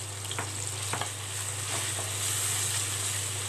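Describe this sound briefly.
Shallots, tomato, green chillies and curry leaves sizzling in hot oil in a non-stick kadai while being stirred with a wooden spatula, with light scrapes and taps of the spatula against the pan. A steady low hum runs underneath.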